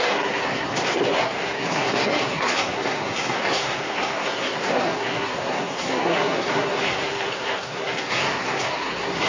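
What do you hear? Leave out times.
Car tyres rolling slowly along the steel deck of car-carrier rail wagons, heard from inside the car: a steady rumble broken by irregular clanks and clunks as the wheels cross plates and joints.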